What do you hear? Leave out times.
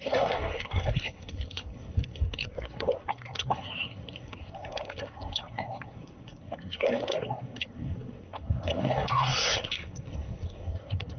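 Close-miked eating sounds: soft wet squishes and scattered small clicks as a breadcrumb-fried balut egg is pulled apart, cut with a fork and bitten into, with lip smacks.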